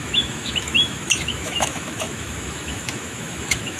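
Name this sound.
quail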